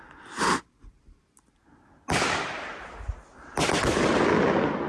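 'Last Call' consumer firework cake firing. A short hiss half a second in, then a sharp bang a little after two seconds that trails off slowly, and a cluster of sharp cracks near four seconds as a shell breaks in the air, with another crack near the end.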